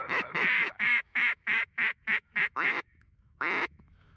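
A duck call blown in a quick run of about ten short quacks, then, after a pause, one longer quack. The hunter is calling to ducks that have just turned away, trying to bring them back.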